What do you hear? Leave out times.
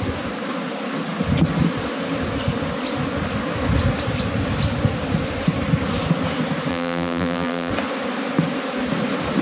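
A mass of honeybees buzzing steadily on an opened wooden hive.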